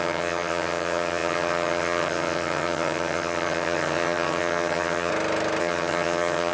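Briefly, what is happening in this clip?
Small passenger boat's engine running steadily at an even, unchanging pitch, heard from aboard the boat.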